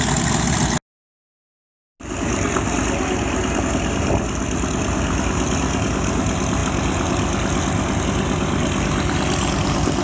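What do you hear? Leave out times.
Radial piston engines of vintage warplanes running steadily at idle.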